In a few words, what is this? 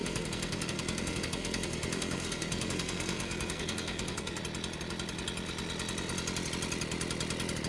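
leaf blower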